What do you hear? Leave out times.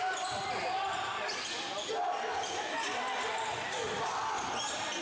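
Live basketball play in a gymnasium: a basketball bouncing repeatedly on the hardwood floor amid the voices of players and spectators, carried by the hall's echo.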